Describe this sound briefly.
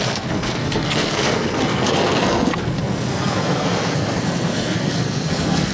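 Heavy rain falling in a thunderstorm, a dense, steady patter of drops.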